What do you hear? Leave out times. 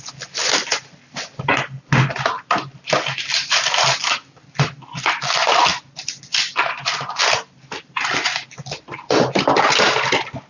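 Cardboard hobby box of Upper Deck hockey card packs being torn open and its foil-wrapped packs pulled out and handled: irregular bursts of tearing, crinkling and rustling.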